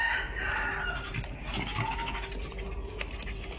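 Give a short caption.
A dog and a baby monkey scuffling.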